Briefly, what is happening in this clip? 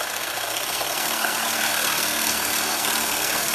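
Reciprocating saw cutting through a car's steel body.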